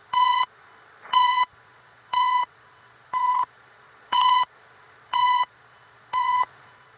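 Seconds beeps of the CHU Canada time-signal station received on shortwave radio: a short high beep once a second, seven in all, over steady hiss and a low hum. Each beep marks one second of the time signal.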